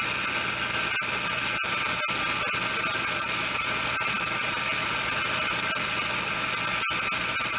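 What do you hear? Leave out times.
A steady whirring hiss with several constant high tones and a few faint clicks, unchanging throughout.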